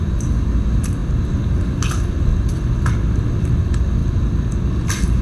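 Swimming-pool water lapping around a floating body, with a handful of small sharp splashes over a steady low rumble.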